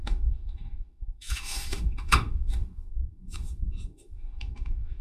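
Baseball cards being handled: a series of light clicks and snaps with a short papery swish, like cards sliding against each other, about one and a half seconds in.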